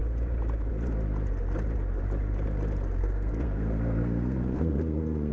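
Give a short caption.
Adventure motorcycle engine running under load on a dirt trail, the revs rising and falling several times with the throttle and gear changes.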